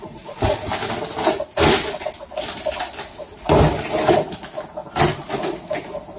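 Handling noise from a Mylar foil balloon: the foil crinkles and rustles as the balloon is taken off its filling tube. Several sharper crackles stand out, the loudest a little under four seconds in.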